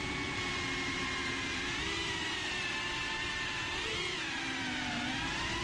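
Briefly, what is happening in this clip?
GEPRC Cinelog 35 cinewhoop drone's brushless motors and ducted propellers whining, heard from the onboard camera.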